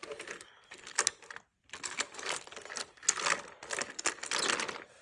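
Toy trains moving along wooden toy train track, their wheels and cars clicking and clattering irregularly, with a brief pause a little under two seconds in.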